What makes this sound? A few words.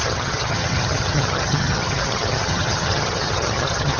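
sizzling food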